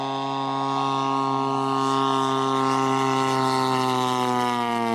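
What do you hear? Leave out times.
Engine and propeller of a large-scale RC Sea Fury warbird model droning in flight.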